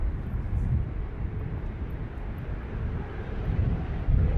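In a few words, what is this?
street ambience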